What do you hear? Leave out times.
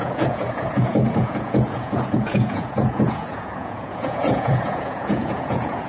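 Wooden boards being handled and fitted.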